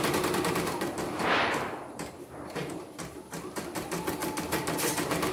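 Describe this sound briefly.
CNY portable embroidery machine stitching a test design, its needle mechanism clattering in a fast, even run of ticks.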